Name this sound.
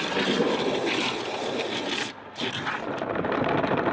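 pressure washer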